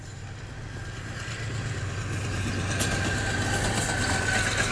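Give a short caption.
Pakistan Railways AGE-30 diesel locomotive with a freight train passing at high speed.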